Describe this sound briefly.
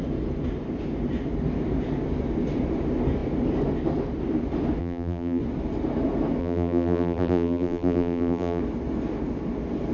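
Moscow Metro train running between stations, heard inside the carriage: a steady loud rumble of wheels on rails with faint clicks over the rail joints.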